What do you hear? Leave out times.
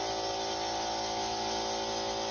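A gravity-feed paint spray gun hissing in three short bursts of air and paint.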